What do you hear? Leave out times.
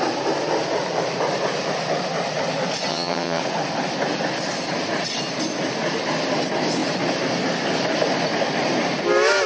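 Union Pacific 4-8-4 steam locomotive #838 and its excursion train rolling by, a steady rumble with rail clatter.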